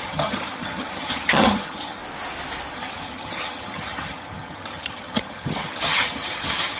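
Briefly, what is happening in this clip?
A kitten clambering up a sheer window curtain: scattered rustles of the fabric and small scratchy clicks of claws catching in it.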